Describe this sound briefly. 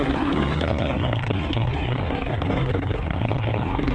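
Onboard sound of a motocross dirt bike's engine running as the bike rides off the track at low speed, loud and distorted on the bike-mounted microphone.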